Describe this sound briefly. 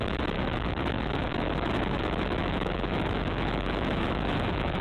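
Go-kart engine running under load through a lap, heard from a camera mounted on the kart: a loud, steady drone with little change in level.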